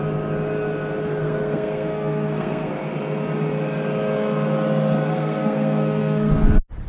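An engine drones steadily at an even pitch, then cuts off abruptly about six seconds in. It is followed by rough, uneven rumbling.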